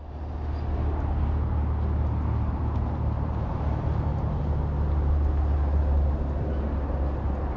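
A car driving, with a steady low engine and road rumble that fades in over the first second.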